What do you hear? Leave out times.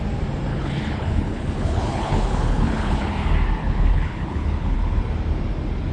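City street traffic: a steady rumble of cars.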